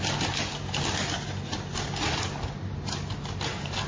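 An irregular run of small clicks and clinks from a spoon and kitchen containers being handled while custard powder is scooped out, over a low steady hum.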